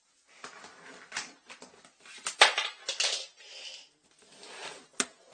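Clatter of an aluminium-framed tool case being handled and shut: rustling, a loud knock about two and a half seconds in, and sharp clacks a little after five seconds.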